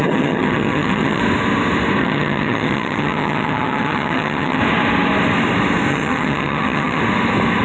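John Deere S670 combine harvester running steadily while harvesting wheat: a steady drone of engine and threshing machinery with a faint whine.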